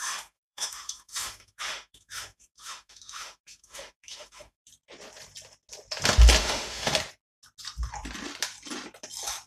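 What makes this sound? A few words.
crisp chewing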